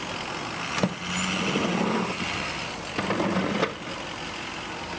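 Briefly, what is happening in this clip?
Diesel engine of a backhoe loader running steadily as it pushes snow with its front bucket.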